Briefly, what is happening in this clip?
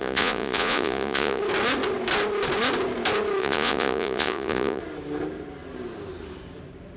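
Nissan GT-R R35's twin-turbo V6 through a straight-piped Armytrix exhaust, revved over and over while standing, with rapid crackles and pops as each rev falls away.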